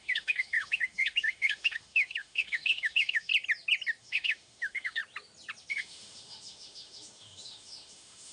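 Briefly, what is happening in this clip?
Young female yellow-vented bulbul (trucukan) singing in bouts of rapid, bubbling chatter.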